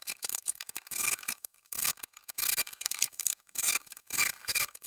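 SKIL cordless drill driving a Ryobi countersink bit into soft pine boards, countersinking pre-drilled screw holes: many short bursts of cutting in quick succession, starting abruptly.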